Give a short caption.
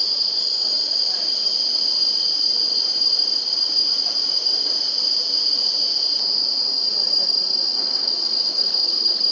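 Steady, high-pitched drone of insects calling in the woodland, unbroken and level throughout.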